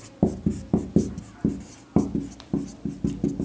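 Marker pen writing on a whiteboard: an irregular run of short, quick strokes as letters are written out.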